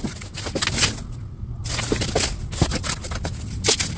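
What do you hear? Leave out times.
Irregular sharp clicks, taps and light knocks of hand work on a truck's front end, with parts and masking tape being handled.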